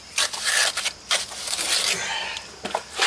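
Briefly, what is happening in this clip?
Gritty scraping and rubbing as loose bits of broken concrete are worked out of a chipped patio step edge by hand, in several short, irregular strokes.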